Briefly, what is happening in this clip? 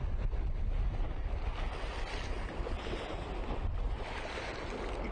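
Wind buffeting the microphone outdoors, a steady low rumble over a soft, even rush.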